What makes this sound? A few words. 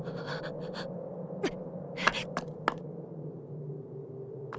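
footsteps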